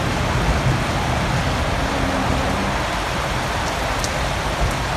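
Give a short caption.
Steady rain falling in wind: an even hiss over a low, fluttering rumble of wind.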